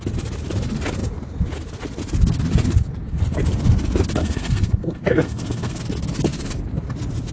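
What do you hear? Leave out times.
Push broom sweeping sand across block paving, brushing it into the joints to re-sand them: repeated scratchy strokes of bristles and grit on the stone, with short pauses between strokes.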